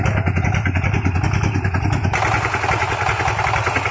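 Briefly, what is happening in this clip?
Single-cylinder diesel engine of a công nông farm truck running steadily.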